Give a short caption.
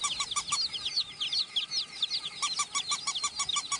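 Many domestic chicks peeping without a break, a dense stream of short, high, falling cheeps.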